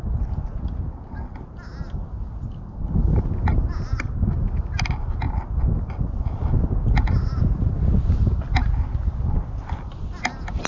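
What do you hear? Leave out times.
Wind buffeting the camera's microphone: a low rumble that swells and dips, with scattered short clicks.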